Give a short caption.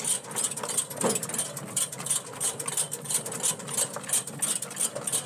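A horse-drawn cart rolling over a gravel road.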